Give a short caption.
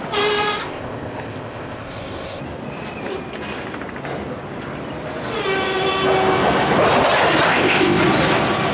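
Loaded CSX rock train of open hopper cars rolling past at track level: the steady noise of steel wheels on rail, with brief high metallic squeals now and then.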